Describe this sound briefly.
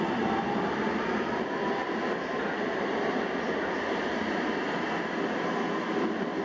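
An Ottawa O-Train Confederation Line light-rail train pulling out of an underground station: a loud steady rumble with its electric drive whining and rising slowly in pitch as it gathers speed.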